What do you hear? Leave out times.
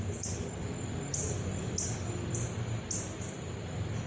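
House sparrows chirping.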